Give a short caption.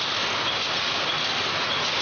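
Power looms weaving plastic mats, running with a loud, steady mechanical clatter.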